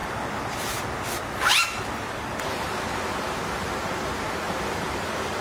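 Fabric pouch and tablet being handled, heard as a few light rustles and taps, with a short rising scrape a little under one and a half seconds in, over a steady hiss.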